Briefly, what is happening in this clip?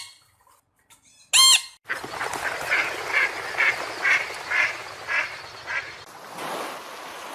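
Waterfowl calling.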